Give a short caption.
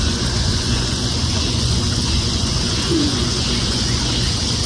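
Evening outdoor ambience: a steady chorus of insects with a low background rumble.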